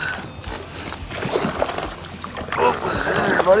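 Unclear words from a man's voice over water lapping against a boat.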